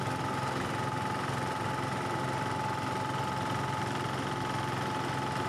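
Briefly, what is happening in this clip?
KM CH60J grass-and-straw chopper running under load, steady and loud throughout. It has an engine-driven drone with a whine and is milling rice husks into fine bran powder.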